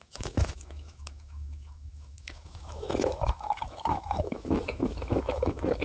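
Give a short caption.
Hard edible clay chunks mixed with clay paste being bitten and chewed.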